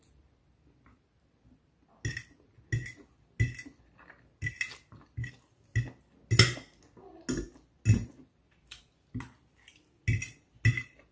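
Eating sounds: a run of short clicks and smacks, about one and a half a second, starting nearly two and a half seconds in. They come from a fork clinking and scraping on a plate as noodles are twirled, mixed with chewing.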